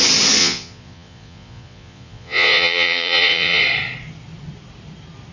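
A woman breathing in time with slow arm circles: a short breath right at the start, then, after a pause, a longer breath lasting about two seconds.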